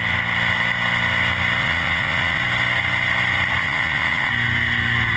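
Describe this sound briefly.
Classic BMW racing sidecar outfit's engine running hard at track speed, its pitch dropping and climbing several times through the gear changes, with steady wind and road rush on the low-mounted camera.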